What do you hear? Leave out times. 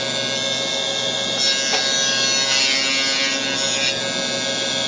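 A few sharp knocks.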